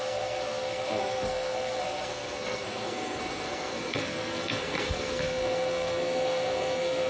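Steady hum of an electric appliance, with a few light clicks about halfway through.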